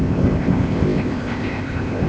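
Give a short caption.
CSX intermodal train's cars rolling past at close range: a steady loud rumble and clatter of steel wheels over the rail joints, with faint high wheel squeal at times.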